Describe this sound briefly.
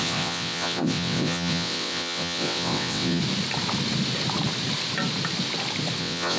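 Hands kneading pieces of wild boar in a thick marinade in an enamel bowl: irregular wet squelching and clicking.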